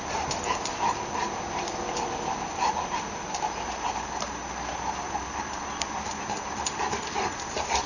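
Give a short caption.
St. Bernard puppy panting in quick, repeated breaths, with scattered light clicks.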